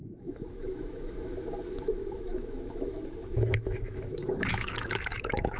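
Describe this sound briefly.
Water heard from underwater in a waterfall pool: a muffled rumble of moving water and bubbles.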